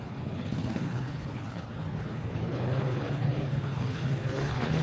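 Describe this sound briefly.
Speedway motorcycle's single-cylinder engine, push-started and running.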